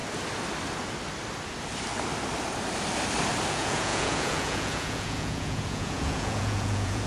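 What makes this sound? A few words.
ocean waves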